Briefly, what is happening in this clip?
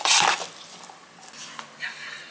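Dishes and utensils being handled in a kitchen: runs of sharp clinks and knocks.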